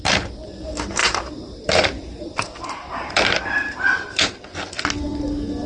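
Ice cubes dropped one at a time into a metal tin, clinking sharply about eight times at an uneven pace.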